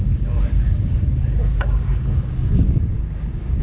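1969 Massey Ferguson 135's 2.5-litre three-cylinder diesel engine (Perkins) running with a steady low drone, with wind buffeting the microphone.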